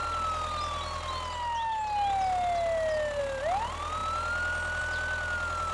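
Ambulance siren wailing: one slow falling sweep, then a quick rise about three and a half seconds in and another slow fall, over a low steady engine rumble.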